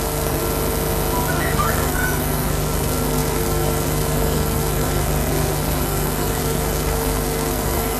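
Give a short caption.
Steady hum of room air conditioning, with several fixed tones and a thin high whine, unchanging throughout.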